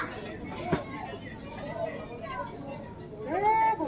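A child's voice: a short vocal sound at the start and a longer call that rises and falls near the end. A single sharp click comes about a second in.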